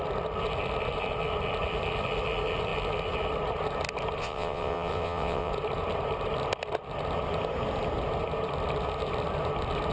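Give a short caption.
Steady wind rush and road rumble from a road bike riding at speed, heard through a handlebar-mounted GoPro.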